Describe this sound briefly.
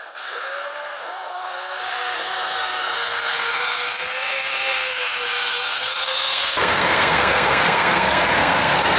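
Craftsman GTV/16 garden tractor converted to a 48-volt battery electric motor driving past, with a light whine whose pitch wavers with speed.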